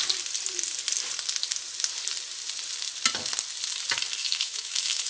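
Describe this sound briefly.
Potato and pea kebabs shallow-frying in hot oil in a pan, a steady crackling sizzle.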